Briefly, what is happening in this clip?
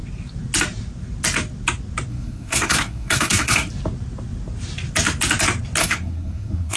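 Clicking of key presses on a desk calculator with round typewriter-style keys, tapped in quick irregular runs with short pauses between as a column of figures is added up.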